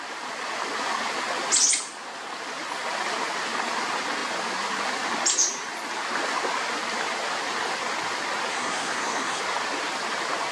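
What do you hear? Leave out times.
Steady rush of flowing water from a stream.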